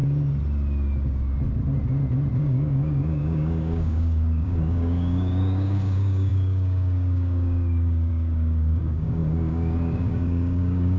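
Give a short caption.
Turbocharged Infiniti G35's VQ35DE V6, heard from inside the cabin, running steadily at rest.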